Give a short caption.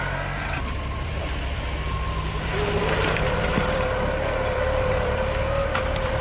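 Tractor diesel engine working under load as a three-disc plough cuts through soil and roots. The engine note wavers up and down and shifts abruptly a couple of times, with scattered knocks from the plough.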